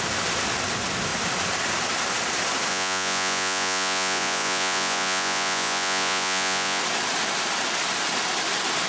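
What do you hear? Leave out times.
Water of a small waterfall and shallow rapids rushing over rock slabs.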